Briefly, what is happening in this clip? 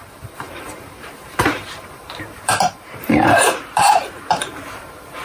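A knife clicking and scraping against the rim of a ceramic pie dish as the overhanging pie dough is trimmed, with the dish knocking on a wooden counter. Irregular short taps and scrapes throughout.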